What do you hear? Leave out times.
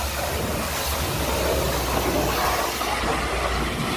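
Pressure washer lance blasting a high-pressure water jet onto a truck's chassis and wheel: a steady, loud hiss of spray striking metal and rubber.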